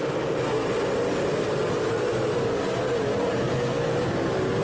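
Dirt late model race cars' V8 engines running hard at racing speed around the oval: a steady, loud drone that wavers slightly in pitch.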